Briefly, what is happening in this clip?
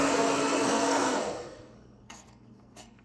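Handheld hair dryer running steadily with a hum, blowing on damp metal parts.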